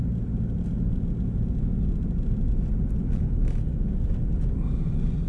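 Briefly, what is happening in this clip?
Diesel car's engine and road noise heard from inside the cabin while driving, a steady low rumble.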